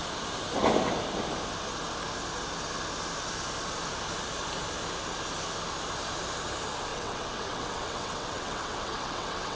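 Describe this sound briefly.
Steam locomotive.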